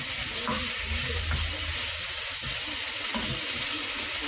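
Chopped tomatoes, onion and bacon sizzling steadily in bacon fat in a frying pan while a wooden spoon stirs them, with a couple of faint scrapes of the spoon.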